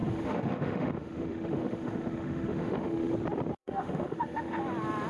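Wind buffeting a chest-mounted camera's microphone and water rushing as a banana boat is towed at speed behind a motorboat, with the towing boat's engine as a steady hum underneath. The sound cuts out for an instant about three and a half seconds in.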